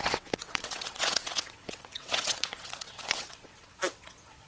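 Snack bag crinkling in several short bursts, mixed with the crunch of a crunchy snack being eaten.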